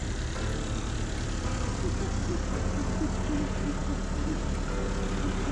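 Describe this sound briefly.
Diesel engine of heavy earthmoving equipment running steadily.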